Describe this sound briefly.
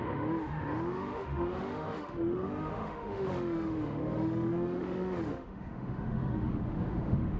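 Chevrolet Camaro SS's V8 engine heard from inside the cabin, revving hard with its pitch rising and falling again and again as the car is driven aggressively through the gears.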